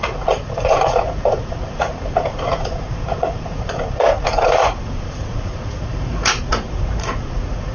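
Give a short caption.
Wooden coloured pencils clicking and clattering against each other as a hand sorts through a loose pile of them on a desk.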